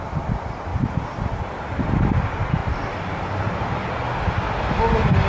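Wind buffeting the microphone, an uneven low rumble, with a faint voice near the end.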